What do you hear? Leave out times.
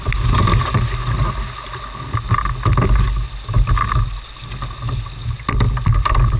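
Whitewater rushing and splashing against a Jackson Coosa kayak running a rapid: a heavy low rumble with frequent sharp splashes and knocks of water and paddle on the boat.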